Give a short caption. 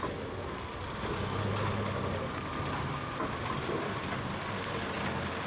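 Engine of a vintage Leyland double-decker bus running steadily as the bus moves slowly forward.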